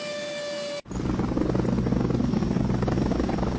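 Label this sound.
helicopter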